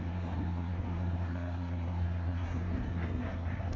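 Steady low mechanical hum of an outdoor air-conditioning condenser unit running.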